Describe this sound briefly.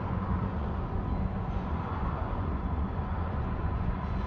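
Union Pacific mixed freight train's boxcars rolling past: a steady rumble of steel wheels on rail.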